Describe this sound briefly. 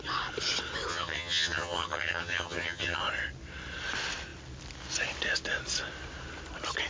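Hushed whispering in short exchanges, carrying on through the whole stretch over a steady low hum.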